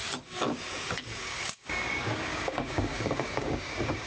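Light metallic clicks and rubbing of hand tools and parts being worked on a boat's steering-wheel shaft and hub nut, over a steady hiss. A faint steady high whine comes in about halfway.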